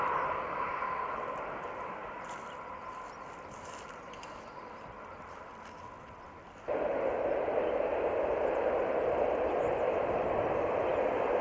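Train running noise from an electric locomotive and its passenger coach passing at a distance, with a faint steady whine, fading away. About six and a half seconds in, the sound changes abruptly to the louder, steady running noise of another electric locomotive on the line.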